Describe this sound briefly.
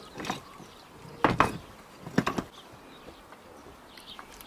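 A few short knocks.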